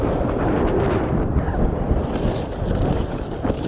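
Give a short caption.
Wind buffeting the microphone together with the rumble and scrape of a sled sliding fast over packed snow.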